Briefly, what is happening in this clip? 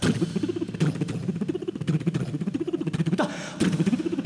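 Fast solo percussion: rapid strokes over a low pitch that swoops up and down, broken by a few sharp, louder slaps.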